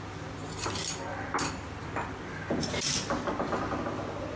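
Stainless steel pot and lid clinking and knocking against metal, a few separate knocks, the loudest about three seconds in and ringing briefly after it, as the covered biryani pot is settled on the stove for dum cooking.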